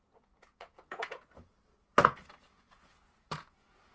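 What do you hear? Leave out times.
Hard plastic covers of an air compressor being pulled off and handled.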